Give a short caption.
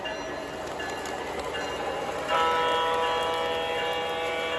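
O-gauge model trains running on three-rail track, the wheels rumbling steadily.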